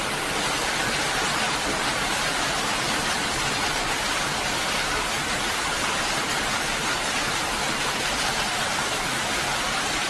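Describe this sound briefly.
Steady rain, an even hiss of falling rain with no pauses or changes.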